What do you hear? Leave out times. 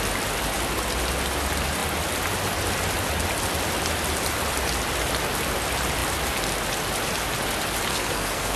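Steady rainfall: an even hiss with faint scattered drop ticks.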